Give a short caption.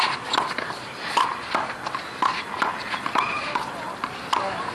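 One-wall handball rally.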